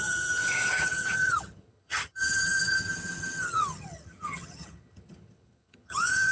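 Small electric motor of an RC tipping trolley's lift, whining at a steady high pitch. It winds down in pitch as it stops about one and a half seconds in and again about four and a half seconds in, then starts up again near the end.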